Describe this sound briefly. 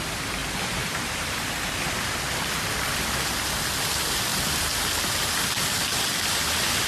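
Ornamental fountain's water jets splashing into the basin.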